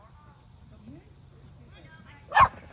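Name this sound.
dog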